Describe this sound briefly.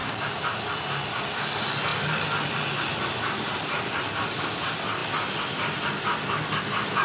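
Model railway trains running on the layout: a steady hiss and whirr of wheels and motors on the track.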